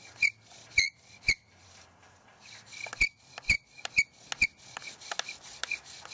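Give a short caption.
Bow drill spinning a lodgepole pine spindle back and forth in a lodgepole pine hearth board: a steady rhythmic wooden grinding with each bow stroke.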